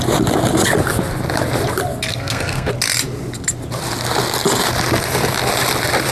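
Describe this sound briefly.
Cardboard box being cut open and bubble-wrapped parts handled: irregular rustling and crinkling of plastic bubble wrap and cardboard.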